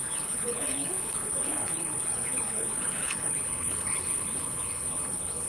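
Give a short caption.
Soft clicks and taps as okra pods are handled in a steel bowl and cut on a bonti blade, over a steady high whine.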